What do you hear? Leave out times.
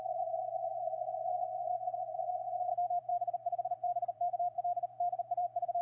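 Morse code (CW) signal received on a software-defined radio and heard as a single tone of about 700 Hz through the CW peak filter.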